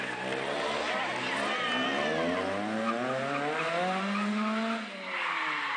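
Small hatchback rally car's engine revving hard as it accelerates away, its note rising in pitch through the run, then dropping away suddenly about four and a half seconds in.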